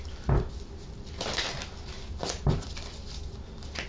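A deck of tarot cards being shuffled by hand: soft card rustling with a few short knocks, the loudest about half a second in and two more close together about two and a half seconds in.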